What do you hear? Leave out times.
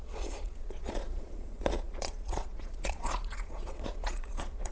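A person biting and chewing sauced fried chicken, with many short crunches and mouth clicks, over a steady low hum.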